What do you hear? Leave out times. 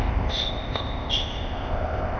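Tennis rally.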